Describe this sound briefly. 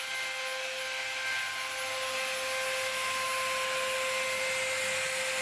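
The spindle of a homemade wooden-framed CNC mill running at a steady high whine while the cutter mills acrylic, with a rushing cutting noise that swells and eases as the tool moves through the plastic.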